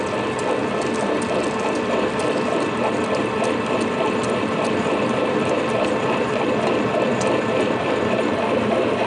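Arboga radial drill running at about 100 RPM, pushing a 1-3/8 inch twist bit through steel without coolant. The bit makes a steady, rapid fluttering chatter in the cut over a constant whine from the machine, with scattered faint clicks.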